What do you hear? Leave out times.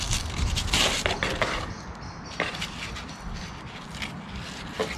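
A cat rolling and pawing inside a cardboard box: scratchy rustling of claws on the cardboard and a scattering of sharp taps and knocks against the box.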